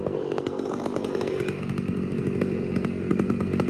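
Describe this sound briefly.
Homelite Super XL-925 82cc two-stroke chainsaw, governor blocked off, running at idle.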